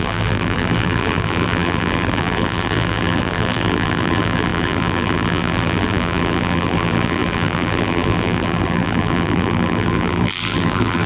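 Steady low mechanical rumble with a sharp burst of hiss about a second before the end.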